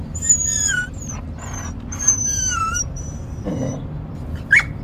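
Dog whimpering in thin, high, falling whines, then three short yips about half a second apart near the end.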